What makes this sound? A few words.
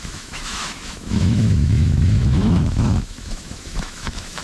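wind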